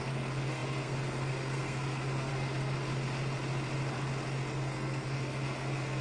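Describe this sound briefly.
Steady mechanical hum and whir.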